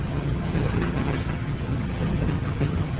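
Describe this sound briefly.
Tropicana juice train's insulated boxcars rolling past close by: a steady rumble of wheels on rail, with the clickety-clack of wheels crossing rail joints.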